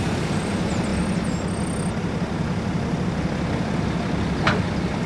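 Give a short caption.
A car engine idling: a steady low rumble.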